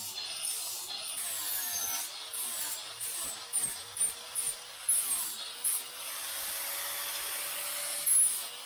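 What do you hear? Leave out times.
Hand-held angle grinder with a sanding disc running against shaped foam, a high-pitched whine and abrasive hiss that rise and fall irregularly as the disc is pressed into and lifted off the foam.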